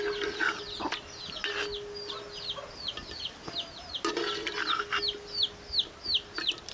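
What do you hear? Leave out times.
Chickens cheeping.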